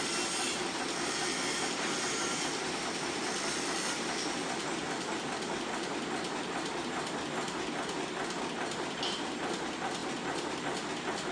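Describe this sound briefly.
FEDA cold heading machines for bolts and screws running, a steady fast rhythmic clatter of repeated heading strokes.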